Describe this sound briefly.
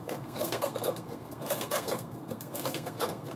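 Aviation tin snips cutting thin sheet steel: an irregular run of short, sharp metallic snips and crunches, with the loose sheet clinking as it is handled.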